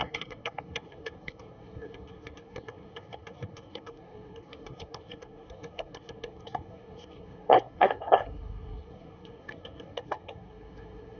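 Tarot deck being shuffled by hand: a quick, irregular run of small card clicks and slaps, with a couple of louder knocks about eight seconds in.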